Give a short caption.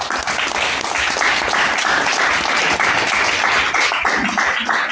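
Audience applauding.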